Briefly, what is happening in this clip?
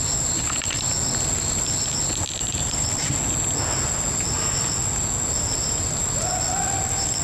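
Forest insects.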